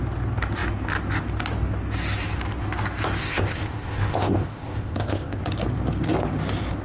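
Scissors cutting through a sheet of white paper: a series of short, irregular snips with some paper rustle between them.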